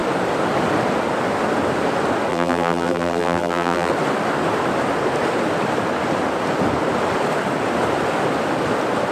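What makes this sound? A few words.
river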